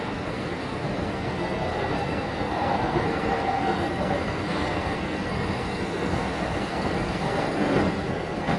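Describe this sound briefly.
Kintetsu 1420 series electric train running, heard on board: a steady wheel-on-rail rumble with scattered rail-joint clicks.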